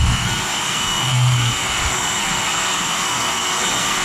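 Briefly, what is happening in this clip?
Handheld hot-air blower switched on.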